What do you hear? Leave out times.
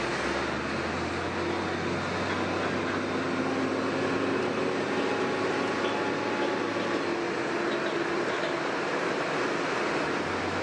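Steady rushing noise of jet airliner engines at an airport, with a constant hum.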